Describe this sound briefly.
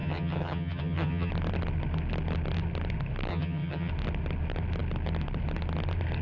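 Yamaha-engined dirt kart running hard at racing speed, heard from on board the kart.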